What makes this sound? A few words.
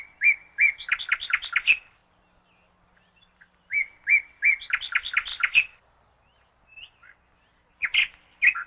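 bird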